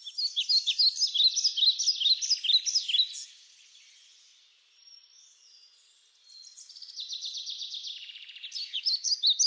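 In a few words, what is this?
songbird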